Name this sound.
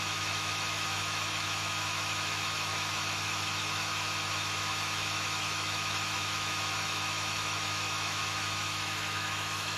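heat gun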